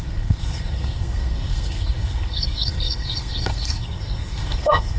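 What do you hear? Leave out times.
Large knife chopping into a green banana trunk.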